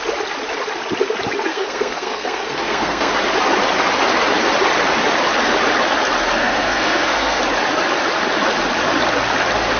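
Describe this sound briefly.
Shallow mountain stream running over rocks: a steady rush of water.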